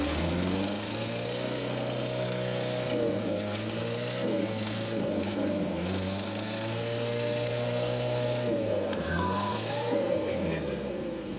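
A 4x4's engine revving hard and held at high revs as it ploughs through deep muddy water, with water churning and splashing. The revs dip briefly about nine seconds in, climb again, then ease off near the end.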